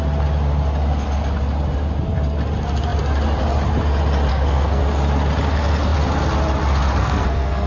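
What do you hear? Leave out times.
Takeuchi TL140 compact track loader's diesel engine running steadily as the machine drives and turns. The sound grows louder.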